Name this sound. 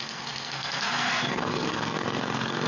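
vehicle engine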